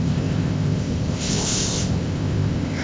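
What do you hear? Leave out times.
Dry-erase marker or eraser rubbing on a white dry-erase board.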